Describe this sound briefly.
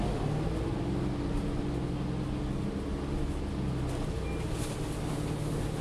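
Inside a New Flyer XDE40 diesel-electric hybrid bus (Cummins L9 diesel, Allison EP40 hybrid drive) pulling away and driving.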